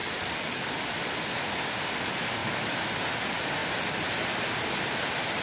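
Hail falling heavily onto an asphalt parking lot: a dense, steady hiss of countless small impacts.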